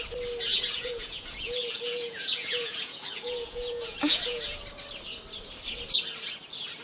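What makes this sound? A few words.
rooster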